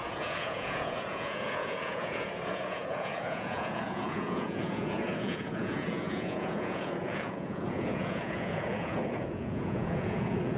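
Jet noise of a single Aermacchi MB-339 jet trainer's Rolls-Royce Viper turbojet during an aerobatic display pass: a loud, steady rushing sound that swells a little near the end as the jet comes in low.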